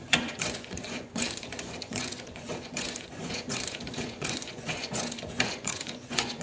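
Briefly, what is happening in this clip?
Hand screwdriver backing out the bolts that hold a wooden seat frame to a canoe gunwale: rapid, irregular mechanical clicking throughout, with a few louder knocks.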